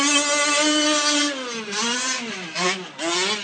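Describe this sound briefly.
The small two-stroke petrol engine of a 1/5-scale gas RC short-course truck being driven hard.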